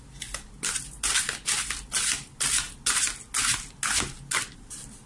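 A deck of oracle cards being shuffled in the hands. It goes as a run of soft card strokes, a little more than two a second, which starts about half a second in and stops about four and a half seconds in.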